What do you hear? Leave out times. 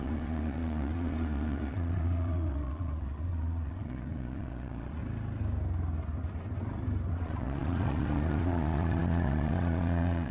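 ATV engine running as the four-wheeler is ridden, its pitch rising and falling with the throttle.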